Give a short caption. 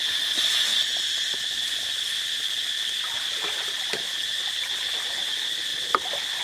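A steady, high-pitched insect chorus ringing at two fixed pitches. Beneath it are faint knocks and scrapes of a metal ladle in a wok.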